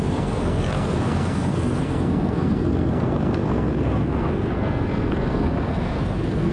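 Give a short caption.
CH-53K King Stallion heavy-lift helicopter, its three turboshaft engines running.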